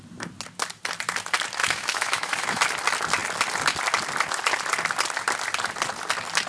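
An audience applauding. The clapping picks up about half a second in, holds steady and dies down near the end.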